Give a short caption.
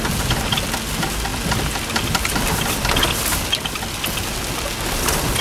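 Jeep Cherokee XJ heard from inside the cab on a wet gravel trail.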